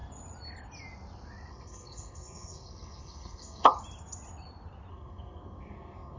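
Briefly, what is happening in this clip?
A plastic toy cheetah set down in the tray of a toy metal trailer.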